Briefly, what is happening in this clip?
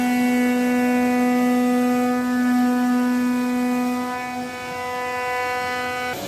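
CNC router spindle whining steadily as its bit cuts grooves into a wooden door panel.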